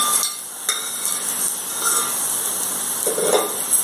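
Sunsuniya greens and mashed moong dal sizzling steadily in an aluminium kadai over a gas flame. A couple of short clicks come in the first second, and a brief louder stir of the steel ladle comes about three and a half seconds in.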